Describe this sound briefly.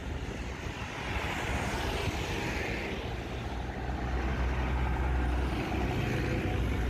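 A procession of tractors and road vehicles driving past one after another on a road run, the engines swelling and fading as each one goes by.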